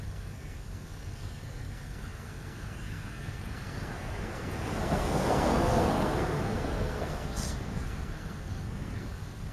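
A vehicle passing on the road, its tyre and engine noise swelling to loudest about six seconds in and then fading away, over a steady low outdoor rumble.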